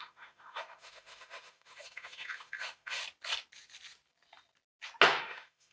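A small hand wire brush scrubbing a small steel part of an antique paper punch in quick, short strokes, scraping off the rust and old paint loosened by electrolysis. About four and a half seconds in comes a louder splash as the part goes back into the basin of water.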